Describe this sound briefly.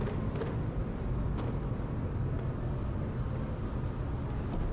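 Shopping-street ambience heard while walking: a steady low rumble and general din.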